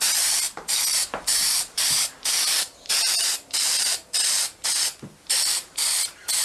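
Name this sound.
spray can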